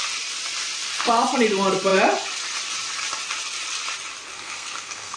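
Fresh curry leaves sizzling and spattering in hot oil with mustard seeds and urad dal in a small kadai, the tempering stage of a chutney. The crackle is strongest at first and slowly eases.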